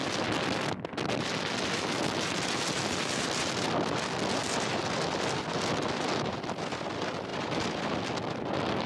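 Wind rushing and buffeting over the microphone of a camera held out of a moving car, mixed with the car's road noise. The rush drops out sharply for a moment about a second in.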